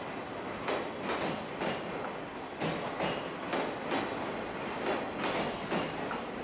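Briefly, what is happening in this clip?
Steel wheels of 24 series sleeper coaches clacking over rail joints and points as the train rolls past.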